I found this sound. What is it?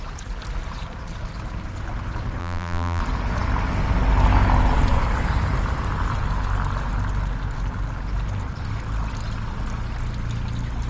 Soundscapes > Urban
250725 09h11 Albi Fountain South of Cathedral OKM1
Subject : Facing south, back to the road. Date YMD : 2025 July 25 Location : Albi 81000 Tarn Occitanie France. Soundman OKM1 Binaural in ear microphones. Weather : Light grey sky (with small pockets of light). A few breezes About 16°c Processing : Trimmed and normalised in Audacity.
in-ear-microphones, grey-sky, Tarn, Friday, fountain, City, OKM-I, in-ear, Soundman, Binaural, France, 2025, Occitanie, 81000, Tascam, Morning, July, OKM1, Albi, FR-AV2, water, field-recording